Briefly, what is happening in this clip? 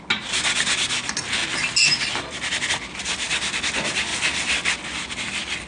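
A cloth rag rubbing boiled linseed oil onto a small forged steel cat figurine.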